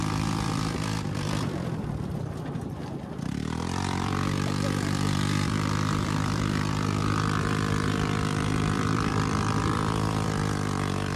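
Straight-piped Hammerhead go-kart engine running under way. It eases off for a couple of seconds, picks up again about three and a half seconds in and holds a steady drone, then drops away sharply near the end.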